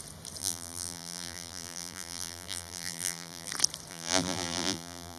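Water poured from a plastic jug into a tarantula burrow in dry soil, faintly splashing and trickling as it floods the hole to flush the spider out. It is a little louder about four seconds in.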